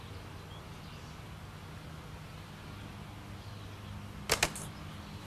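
Steady low background hum, broken about four and a half seconds in by two quick, sharp clicks close together.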